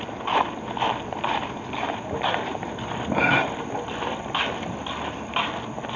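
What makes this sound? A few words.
footsteps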